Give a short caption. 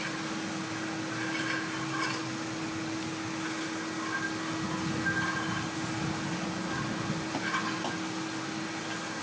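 A steady mechanical hum holding one pitch.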